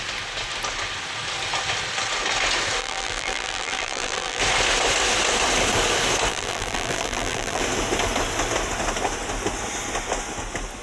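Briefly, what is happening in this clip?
Ohmi Railway two-car electric train passing: the rumble of its wheels grows as it approaches.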